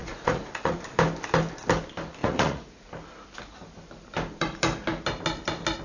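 Short knocks and scrapes on plastic, a few a second, as chopped dried tomatoes are scraped out of a plastic tub into a plastic bucket of tomato-cream mixture. After a lull about two and a half seconds in, a quicker run of knocks and scrapes comes near the end.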